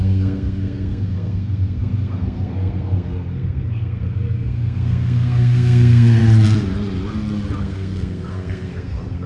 Silverstone Circuit, Towcester, UK - british motorcycle grand prix 2019 ... moto three ... fp1 ...
british motorcycle grand prix 2019 ... moto three ... free practice one ... inside maggotts ... some commentary ... lavalier mics clipped to bag ... background noise ... the disco in the entertainment zone ..?
England, UK, 23 August 2019